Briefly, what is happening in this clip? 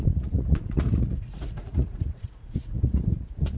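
Wind buffeting the camera microphone in gusts.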